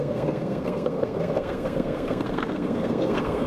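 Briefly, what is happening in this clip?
Skateboard wheels rolling over rough asphalt, a steady gritty rumble.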